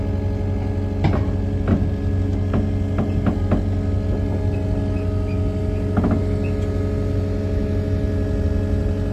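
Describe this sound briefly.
Skid steer loader's engine running steadily.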